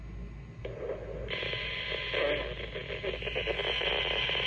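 Static hiss from a small handheld radio's speaker. It starts about a second in and grows louder soon after.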